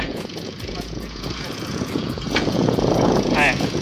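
Wind buffeting the microphone and tyre-on-road noise from a bicycle rolling along a street, swelling louder in the second half.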